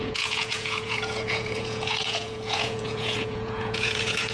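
Crisp crunching of a kerupuk putih, a white puffed Indonesian cracker, being bitten and chewed close to the microphone: several irregular clusters of crunches, the loudest about two seconds in and again near the end.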